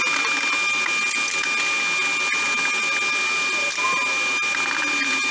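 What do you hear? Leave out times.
Hand wiping and scrubbing on a car's lower door panel and wheel: scattered sharp clicks and short rubbing squeaks over a steady hiss with a thin high whine.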